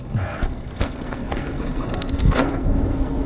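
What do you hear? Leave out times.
Mountain bike riding a dirt trail: low wind rumble on the microphone, the tyres humming steadily on the dirt, and frequent sharp rattles and clacks from the bike over bumps.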